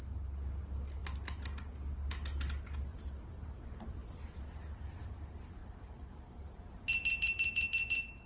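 Outside micrometer's ratchet thimble clicking in two quick runs of about four clicks as it is closed on a turned steel bearing journal, the final measurement against the size target. A steady low hum runs underneath, and near the end a high pulsing beep sounds for about a second and a half.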